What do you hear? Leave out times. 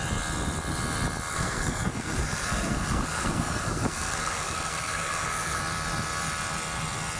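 Small motorcycle and ATV engines running steadily at cruising speed, with a heavy rumble of wind on the microphone from riding along.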